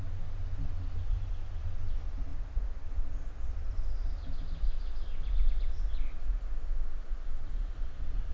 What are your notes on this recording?
Combined recording of omnis and geophone on the ground. The Devil's Pit is the deepest pit in Lithuania: it is funnel-shaped and is about 40 metres deep. The regular circular upper pit diameter is 200 metres. The peat layer at the bottom of the Pit is about 10 metres tall bringing the total depth of the Pit to about 50 metres. The origing is unknown: tectonic or meteoritic.